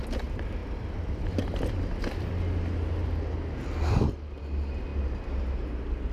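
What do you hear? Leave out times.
Steady low rumble of wind and road noise while riding a bicycle in traffic, with cars passing. A few sharp knocks break through.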